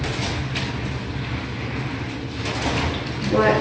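Kitchen tap running onto a stainless steel sink drainboard while hands rinse and rub the ridged metal, with short irregular scrubbing swishes.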